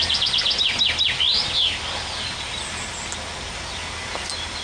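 A songbird sings one short phrase: a fast run of high, falling notes that ends in a few slurred notes, about two seconds long.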